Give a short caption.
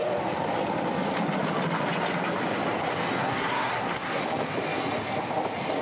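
D51 steam locomotive passing close by.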